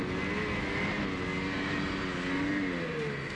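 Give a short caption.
Snowmobile engine running hard at high, fairly steady revs, its pitch wavering with the throttle.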